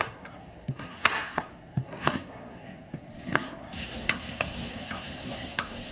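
A knife chopping onion on a wooden cutting board, a few sharp knocks. About three and a half seconds in, diced onion sizzles steadily in a frying pan as a wooden spoon stirs it, with light clicks.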